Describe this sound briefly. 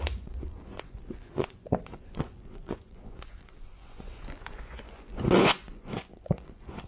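Biting and chewing mouthfuls of crunchy freezer frost, a run of short crunches.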